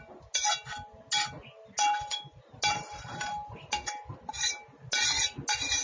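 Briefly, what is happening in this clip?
A spoon clinking repeatedly against a bowl as the turmeric pickle is stirred.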